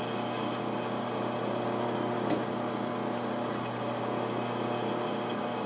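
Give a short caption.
Drill press running steadily with a Tapmatic RX30 tapping head in its spindle, giving a constant hum.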